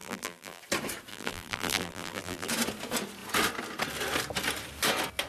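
Thin metal panels of a folding fire box clinking and rattling in many quick clicks as it is collapsed flat by gloved hands.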